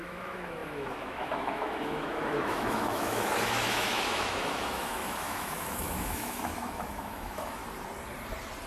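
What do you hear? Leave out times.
A car passing on a wet road.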